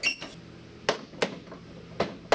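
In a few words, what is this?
hammer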